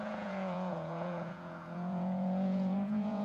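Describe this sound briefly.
Small rally hatchback engines, among them a Peugeot 106, driven hard on a gravel stage. The engine note climbs and drops sharply again and again as the driver works through the gears and lifts for corners, with bursts of tyre and gravel noise.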